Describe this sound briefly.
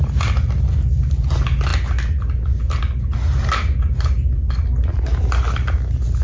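Scattered small clicks, taps and scuffs as a baby monkey's hands and feet scrabble over a fabric-covered pet bed, over a steady low hum.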